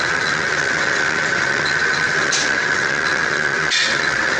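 Semi-automatic noodle-making machine running: a steady motor whine with a light tick about three times a second. Two sharp clicks break in, the second and louder one about three and a half seconds in.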